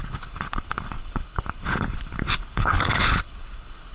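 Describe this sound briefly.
Footsteps crunching on a dirt trail strewn with dry leaves, with scraping and rubbing right at the body-worn camera.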